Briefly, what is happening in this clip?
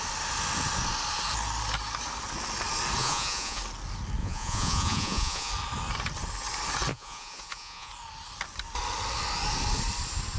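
Electric motor and gear drive of a 1/28-scale SINOHOBBY TR Q7 micro RC drift car whining, the pitch rising and falling again and again as the throttle is worked, over a low rumble.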